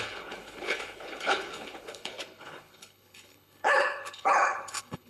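A small dog barks twice in quick succession, sharp and loud, about three and a half seconds in. Before that, a plastic hamster exercise ball rolls and rattles over the ceramic floor tiles.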